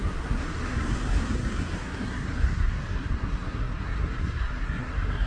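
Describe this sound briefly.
Steady city road traffic: cars passing on a busy street, a continuous rumble and tyre hiss.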